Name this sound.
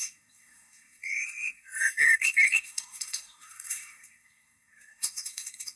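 white-rumped shama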